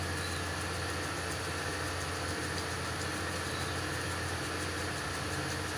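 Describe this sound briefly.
A steady low mechanical hum with a few faint clicks over it.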